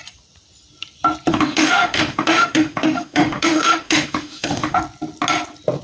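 A spoon stirring and scraping around a non-stick kadai, a quick run of knocks and scrapes starting about a second in, while curry leaves sizzle in the hot oil.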